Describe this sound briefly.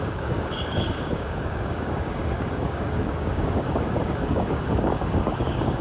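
Busy city street traffic heard from among motorbikes on the move: a steady mix of scooter engines and tyres on the road, with wind rumbling on the microphone.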